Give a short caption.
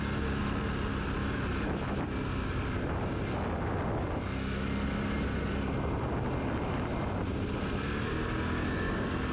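A Can-Am Renegade ATV's V-twin engine running under way, its pitch rising and falling as the throttle changes.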